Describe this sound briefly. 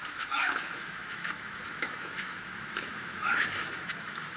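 Tennis rally on a clay court.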